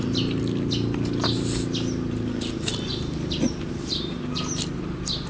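Small birds chirping repeatedly in short, high chirps, over a low steady hum that fades after about three seconds.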